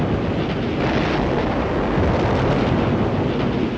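Bomb explosions: a continuous rumbling roar that swells at the start and again about a second in.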